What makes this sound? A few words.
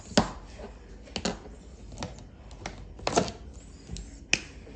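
drawing tools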